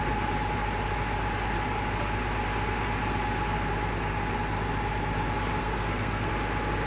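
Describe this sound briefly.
Sewer-cleaning truck's engine and pump running steadily with a constant whine, powering the hoses that work and suck water out of a clogged street manhole.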